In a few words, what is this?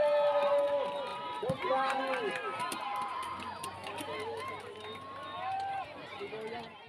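crowd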